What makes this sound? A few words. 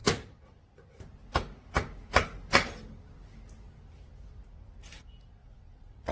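tool on wood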